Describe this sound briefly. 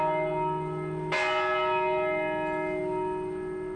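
Peal of Paccard bronze church bells, tuned E-flat, F and G, ringing for Mass in full peal.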